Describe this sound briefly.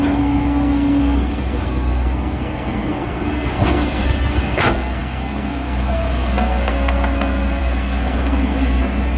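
Caterpillar 312 hydraulic excavator's diesel engine running under working load, its drone and hydraulic whine rising and falling as it digs and swings, with three sharp clanks.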